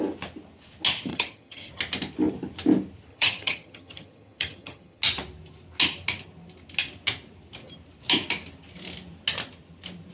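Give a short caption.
Sharp metallic clicks of a ratchet wrench with a long handle, irregular single clicks and short runs, as the bolts on a bare engine block's crankshaft bearing caps are tightened.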